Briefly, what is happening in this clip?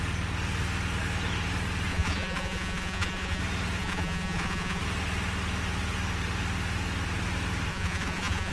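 Steady low mechanical hum of a running motor, even and unchanging throughout.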